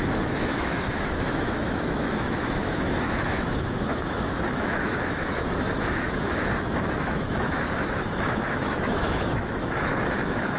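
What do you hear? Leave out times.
Steady rushing of wind on the microphone mixed with a mountain bike's tyres rolling over a dirt and gravel track.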